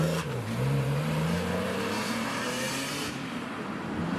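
BMW E46 M3's straight-six accelerating away. The note rises, drops with a gear change about half a second in, then climbs steadily again.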